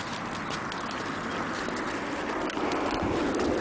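A horse close at hand licking its lips and shifting about: a few sporadic soft clicks over a steady low noise that grows a little louder near the end.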